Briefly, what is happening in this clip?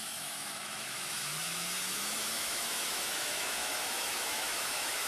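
Modified pulling tractor's engine running steadily at low revs.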